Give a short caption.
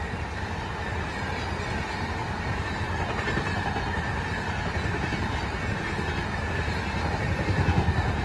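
Indian Railways WAP-4 electric locomotive and LHB passenger coaches passing at speed.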